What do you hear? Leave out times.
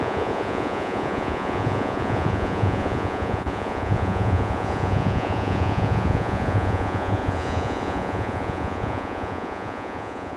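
British Rail Class 150 Sprinter diesel multiple unit running past at close range.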